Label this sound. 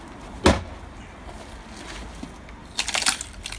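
axe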